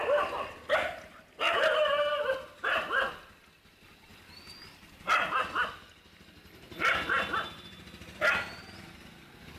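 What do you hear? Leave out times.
Stray puppies barking: a quiet stretch.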